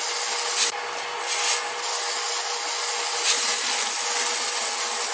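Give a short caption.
Tortilla and chicken filling sizzling in a hot nonstick skillet.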